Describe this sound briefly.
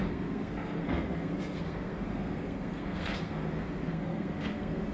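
Running engine-room machinery droning steadily, with about seven scattered metallic clinks and knocks from a manual chain hoist and its lifting chains being handled.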